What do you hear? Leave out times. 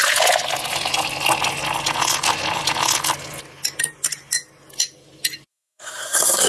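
Liquid being poured into a mug.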